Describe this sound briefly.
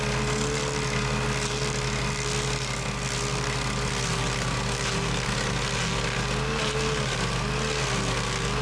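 Stump grinder running under load, its cutter wheel chewing into a tree stump with a dense hiss and spatter of flying wood chips over the machine's engine note.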